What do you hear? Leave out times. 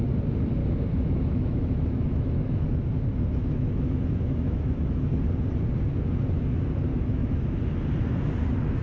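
Car being driven, a steady low rumble of road and engine noise with a constant hum.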